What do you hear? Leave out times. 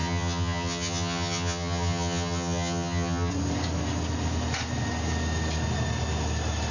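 Racing car engine heard from inside the cockpit, running at steady moderate revs at low speed. Its note rises slightly.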